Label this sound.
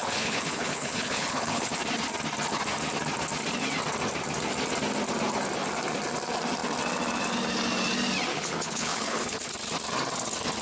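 car exhaust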